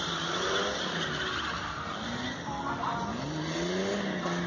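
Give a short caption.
A car's engine is revved up and down over and over while its tyres skid and squeal as it spins in tight circles on concrete.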